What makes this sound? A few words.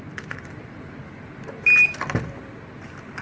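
receipt printer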